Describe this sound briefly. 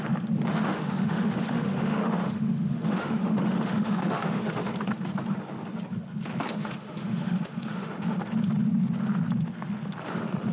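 Mountain bike riding fast down a dirt singletrack: a steady rumble of wind buffeting the bike-mounted microphone and tyre noise on the dirt, swelling and fading with speed, with scattered sharp clicks and rattles from the bike over bumps.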